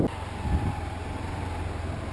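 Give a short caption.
Hero Xpulse 200 single-cylinder motorcycle engine running as the bike rides a rough dirt trail, under loud rushing rumble.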